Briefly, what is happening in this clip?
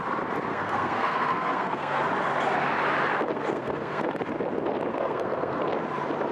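Steady outdoor vehicle rumble of rail and road traffic, with wind buffeting the microphone.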